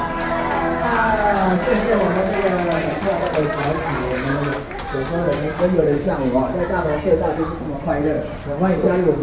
Ln., Kangding Rd., Wanhua Dist., Taipei City - SoundWalk